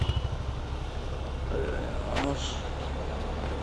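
Motor scooter riding slowly, its small engine running steadily under a low rumble of wind and road noise on the microphone.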